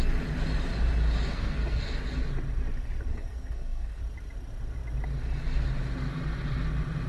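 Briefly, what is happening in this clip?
Wind rushing over the microphone of a pole-mounted action camera during a tandem paraglider flight.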